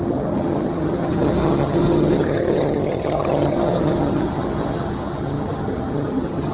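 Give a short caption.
Street traffic: small motorcycle and scooter engines running as they pass close by.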